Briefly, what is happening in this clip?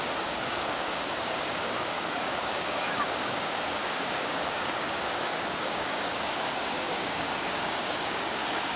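Water falling in a wide sheet over the crest of a low dam and churning over the rocks below, a steady, unbroken rush.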